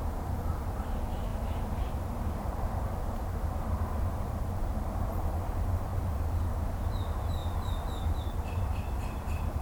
Massage Treatment Room
Birds and other peaceful nature sounds heard through the window at 6 am.